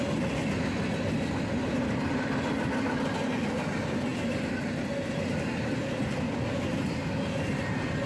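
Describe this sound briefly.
Empty intermodal well cars of a freight train rolling past close by: a steady loud rumble and clatter of steel wheels on the rails.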